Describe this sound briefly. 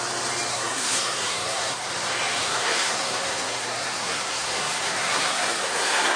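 Amtrak bilevel passenger cars rolling past at close range: a steady rumble and rush of wheels on rail.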